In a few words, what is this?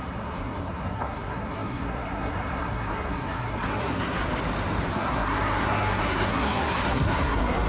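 traffic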